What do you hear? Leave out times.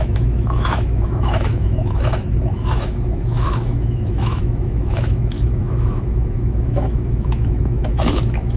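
A man biting crumbly chunks of food out of a wooden bird-feeder tray and chewing them.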